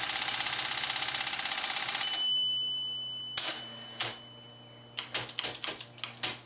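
IBM Personal Selectric electric typewriter auto-repeat spacing with the space bar held down: a fast, even run of mechanical clicks for about two and a half seconds. A steady high whine follows for about a second, then a handful of separate sharp clicks from its keys and mechanism, over the low hum of its running motor.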